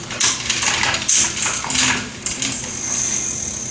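A few sharp metallic clicks and taps from a hand tool working on the front end of a mountain bike, the loudest a little over a second in.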